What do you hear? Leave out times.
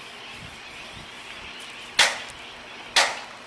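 Sharp knocks of a long hand tool striking the riveted iron base of a lighthouse under repair.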